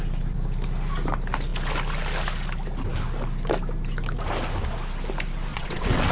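A boat engine running steadily at idle, with water sloshing and short knocks of dive gear handled on a deck.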